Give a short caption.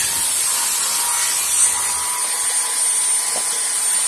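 Electric motor of a home-built mitre saw for picture-frame moulding running with a steady high whine.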